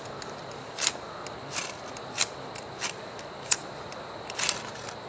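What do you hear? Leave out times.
Handheld lighter struck again and again at the base of damp kindling.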